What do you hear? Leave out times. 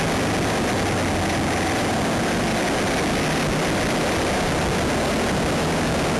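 A vehicle engine running steadily under way, mixed with dense road noise, loud and close as heard from a camera carried on the vehicle.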